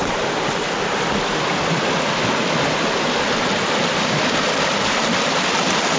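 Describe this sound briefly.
The Opalescent River rushing over boulders in shallow rapids.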